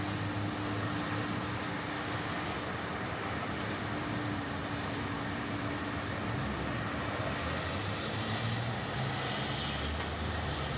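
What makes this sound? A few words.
excavator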